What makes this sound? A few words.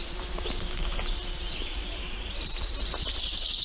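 songbird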